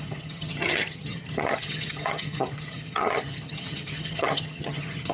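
Wooden spatula stirring raisins frying in ghee in a non-stick pan: separate scrapes and taps against the pan, about one a second, over a faint steady hum.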